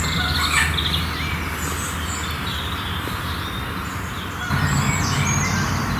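Outdoor ambience of small birds chirping and twittering in short bursts over a steady low rumble; the background gets a little louder about four seconds in.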